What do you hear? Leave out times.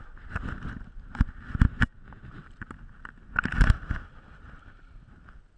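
Close handling knocks and rustles of an angler working at the water's edge, several in quick succession.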